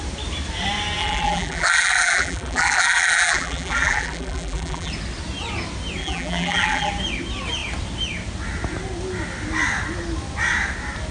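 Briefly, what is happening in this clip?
House crow cawing.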